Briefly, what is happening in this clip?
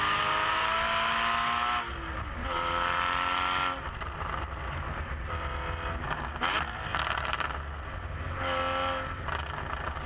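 Exhaust of a 2015 Porsche Boxster Spyder's 3.8-litre flat-six, heard close to the twin tailpipes, pulling hard through the gears: the pitch climbs in long rising sweeps and drops back at each gear change.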